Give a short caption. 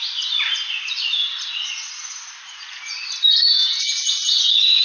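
Birds chirping and trilling faintly in several short bursts, with quieter stretches between.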